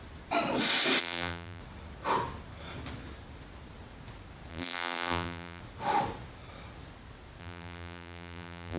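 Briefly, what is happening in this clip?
Forceful breathing of a weightlifter doing back squats with a 90 kg barbell, one breath cycle per rep.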